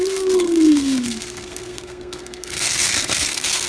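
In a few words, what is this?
plastic wrapping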